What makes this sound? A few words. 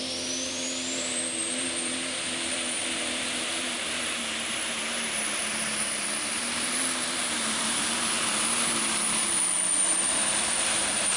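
tractor engine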